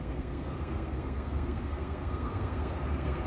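Freight train tank cars rolling past close by: a steady, loud rumble of steel wheels on rail. A faint high tone comes in about halfway through.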